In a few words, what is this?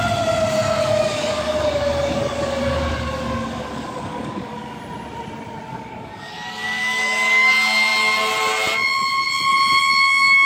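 siren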